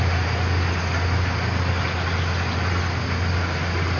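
Distant diesel locomotive approaching slowly: a steady low engine hum under an even hiss.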